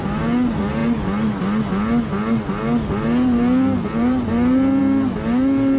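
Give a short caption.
Arctic Cat mountain snowmobile engine under constant throttle changes while riding deep powder.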